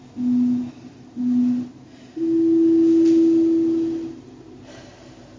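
Workout interval timer beeping: two short beeps a second apart, then a longer, higher beep lasting about two seconds, the countdown signal marking the end of one interval and the start of the next.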